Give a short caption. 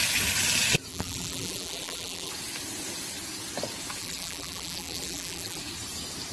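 Morel mushrooms sizzling in hot fat in a cast-iron skillet.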